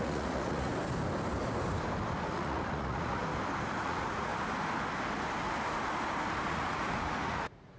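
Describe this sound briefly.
A tram running along street rails.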